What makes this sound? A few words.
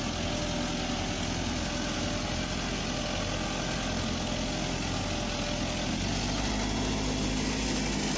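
tractor engine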